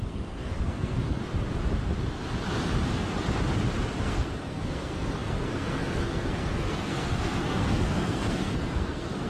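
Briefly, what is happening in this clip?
Ocean surf breaking and washing in foam over shoreline rocks, with wind buffeting the microphone.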